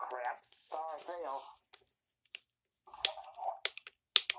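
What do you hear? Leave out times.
Plastic buttons on a Midland WR120 weather alert radio clicking as they are pressed over and over.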